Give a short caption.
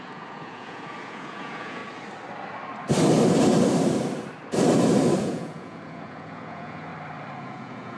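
Hot-air balloon's propane burner firing.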